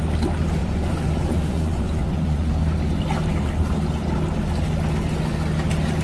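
Seawater washing and trickling among the breakwater rocks at the shoreline, over a steady low hum.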